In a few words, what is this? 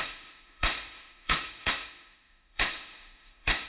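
gunshot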